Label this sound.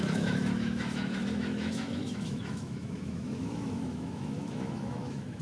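machinery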